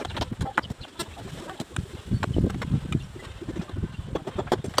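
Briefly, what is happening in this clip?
Building-site work noise: frequent sharp knocks and clatter of wooden shuttering poles and bricks being handled, with birds calling in the background.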